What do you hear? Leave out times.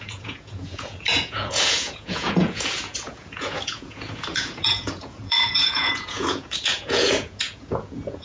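Spoon and cutlery clinking against a plate or bowl during a meal: a string of short, irregular clinks, some ringing briefly.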